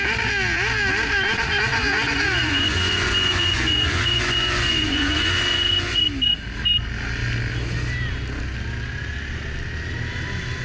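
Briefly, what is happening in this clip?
Motorcycle engines running steadily.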